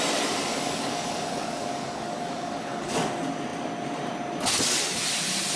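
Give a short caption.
Compressed air hissing out of a semi-automatic PET blow molding machine as the blowing stage ends.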